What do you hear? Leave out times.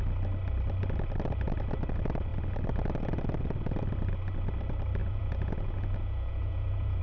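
Aeroprakt A22LS Foxbat ultralight's Rotax 912 ULS four-cylinder engine and propeller running steadily as the aircraft taxis on the ground, heard from inside the cockpit as a loud, constant low drone.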